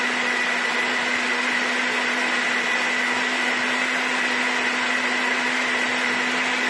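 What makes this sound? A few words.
blender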